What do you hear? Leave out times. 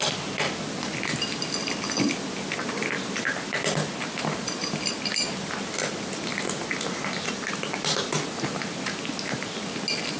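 A kitten crunching dry kibble from a ceramic plate: a continuous run of small crunches and clicks.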